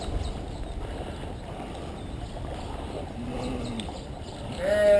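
Sheep bleating twice: a faint, lower bleat about three seconds in, then a louder, higher one about four and a half seconds in.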